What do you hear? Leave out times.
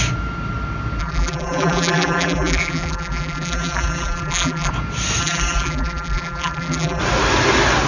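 Hamilton Microlab STAR automated liquid handler running with a steady hum and a faint high whine.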